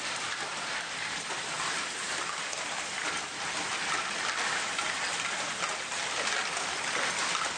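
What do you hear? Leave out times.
Large Lego ball machine running: a dense, continuous clatter of many small plastic Lego balls rolling, dropping and knocking against plastic chutes, cups and lifts, like a shower of tiny clicks.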